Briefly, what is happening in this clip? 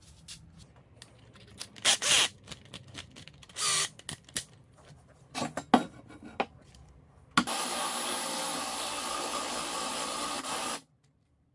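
Clicks and knocks of tools and parts being handled.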